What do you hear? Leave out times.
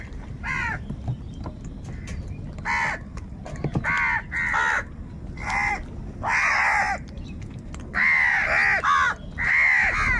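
A flock of house crows cawing, short harsh calls following one another in quick succession, several birds at once and sometimes overlapping, with a few brief lulls.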